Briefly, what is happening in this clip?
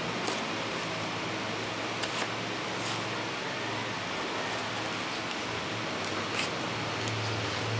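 Paper and a sanding sheet rustling as they are handled, with a few light taps and clicks over a steady low hum.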